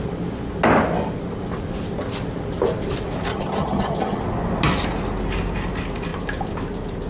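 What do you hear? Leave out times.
Metal spoon stirring a sauce in a stainless steel skillet, clinking and scraping against the pan.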